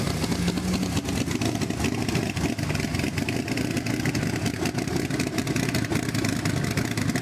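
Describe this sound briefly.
Sauber-Mercedes C9's twin-turbo V8 revved up and down by the throttle several times in the first two-thirds.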